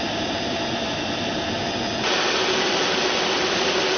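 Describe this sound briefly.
Power saw cutting steadily through a thick block of aluminum to rough out a blank.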